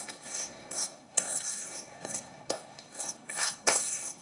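A utensil scraping and clinking against a stainless steel mixing bowl as a tuna salad is stirred, in a run of irregular strokes.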